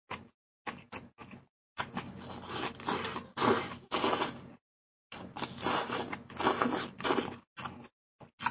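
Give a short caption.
Close-miked eating of mala tang: noodles slurped in from chopsticks and wet chewing, in irregular bursts with short silent gaps.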